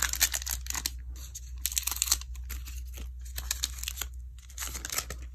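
Foil wrapper of a Prestige football card pack being torn open and crinkled, in several short bursts of crackling, with the cards being handled.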